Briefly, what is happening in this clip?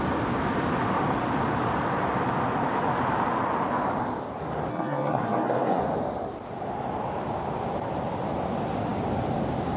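Heavy trucks and a car driving past on a highway, with engine and tyre noise.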